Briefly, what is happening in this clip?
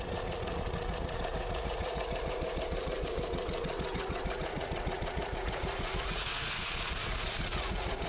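1946 Lister D single-cylinder petrol stationary engine running steadily, its firing strokes coming in a rapid, even beat.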